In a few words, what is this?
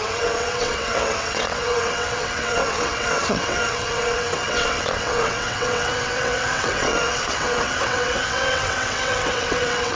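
hand mixer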